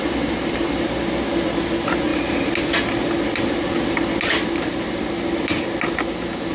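Screwdriver working the terminal screws of a MidNite Classic 200 charge controller's terminal block: about ten sharp, irregular metal clicks, starting about two and a half seconds in, over a faint steady hum.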